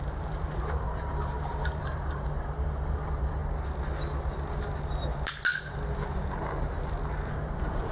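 A dog-training clicker pressed and released once about five seconds in: a sharp double click, the marker for the puppy's right move before a treat.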